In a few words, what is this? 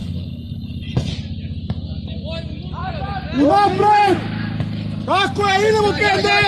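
shouting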